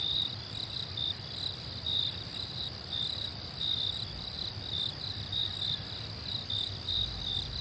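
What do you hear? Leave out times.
Crickets chirping in a night chorus: a steady high trill with a rhythmic pulsing chirp over it, going on without a break.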